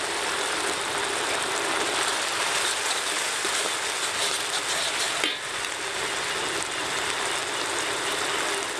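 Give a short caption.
Chopped dried red chillies sizzling in hot oil in a steel wok, with a metal spoon now and then clinking and scraping against the pan.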